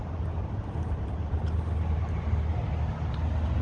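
Steady low outdoor hum and rumble of road traffic and machinery, unchanging throughout, with a couple of faint clicks.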